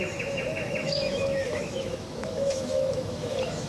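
Songbirds calling in woodland. A rapid series of high ticking notes, about eight a second, stops a little over half a second in. Under it runs a continuous lower string of short rising-and-falling notes, with a few brief high chirps.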